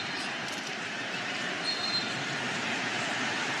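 Steady arena crowd noise, many voices blended into an even din, with a couple of brief high tones near the start and about two seconds in.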